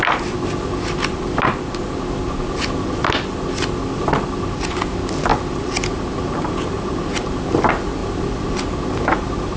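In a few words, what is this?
book pages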